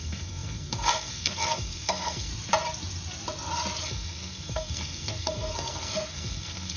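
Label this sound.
frying garlic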